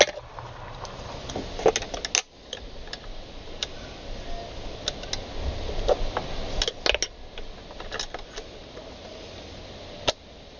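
Irregular small metallic clicks and clinks of needle-nose pliers and a wrench working the shift cable end and its retaining clip on a Yamaha F70 outboard's linkage while the cable is tightened, with one sharp click near the end.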